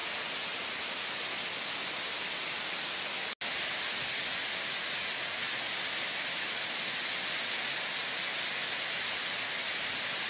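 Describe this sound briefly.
Waterfall pouring over a broad rock face.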